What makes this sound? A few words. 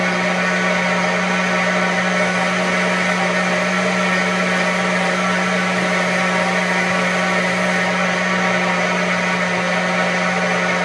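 blender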